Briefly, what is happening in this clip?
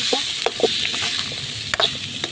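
Chopped onions sizzling in hot oil in an aluminium kadai while a steel ladle stirs them, scraping the pan.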